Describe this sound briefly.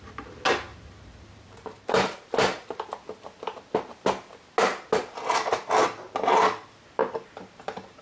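Sharp scrapes, clicks and small clinks of a chisel working hard old glazing putty out of a glazed door's wooden mullion joints, with pieces of broken pane glass being handled.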